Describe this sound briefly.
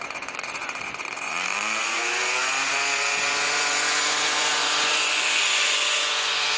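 Radio-controlled model airplane's small engine running steadily as it taxis.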